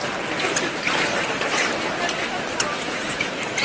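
Crowd of people talking at once, a steady, dense chatter of many voices with no single voice standing out, inside a large church.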